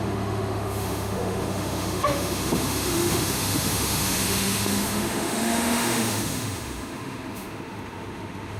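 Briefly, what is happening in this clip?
Dump truck engine running steadily while its hydraulic hoist tips the bed, and a load of sand slides out with a rushing hiss.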